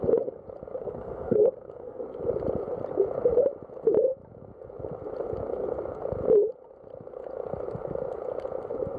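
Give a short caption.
Muffled underwater sound of sea water sloshing and gurgling against a camera held just below the surface.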